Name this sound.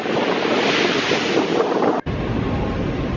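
wind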